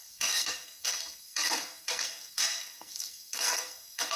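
A utensil stirring and scraping an aluminium pan in sharp strokes about twice a second, over a soft sizzle of cashew nuts, chana dal, urad dal and spices frying in coconut oil.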